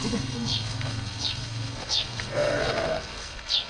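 A sheep gives a short bleat about two and a half seconds in, over a steady low hum, with a few brief high chirps scattered through.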